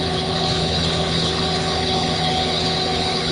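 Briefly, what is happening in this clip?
Tractor engine running steadily under load, driving a hay tedder through cut grass.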